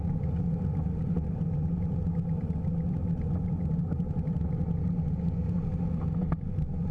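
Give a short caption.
Steady, muffled low rumble of wind and road noise picked up by a camera riding on a moving bicycle.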